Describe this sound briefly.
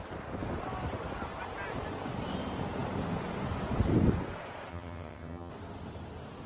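Large DeWalt drum fan running.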